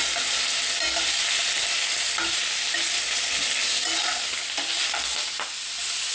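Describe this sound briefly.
Sliced smoked sausage sizzling in oil in a stainless steel skillet on medium heat, with a slotted metal spoon scraping and clinking against the pan at irregular moments as the pieces are stirred.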